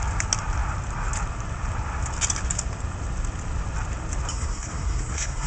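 Inca doves pecking at mixed seed in a clay saucer: scattered sharp clicks of beaks striking seed and dish, some in quick clusters, over a steady low rumble.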